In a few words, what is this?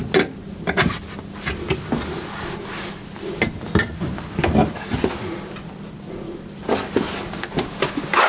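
saw file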